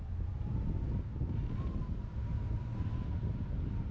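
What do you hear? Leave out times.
Wind rushing over the microphone of a camera on a hang glider in flight, steady and gusty. A faint thin whistle wavers slowly in pitch above it.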